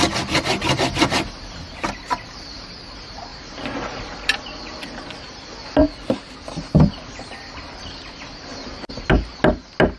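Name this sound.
chisel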